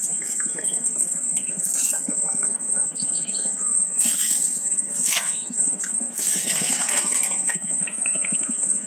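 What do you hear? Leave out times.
Wing flaps and rustling in the bush as an adult spotted dove comes to its nest of chicks.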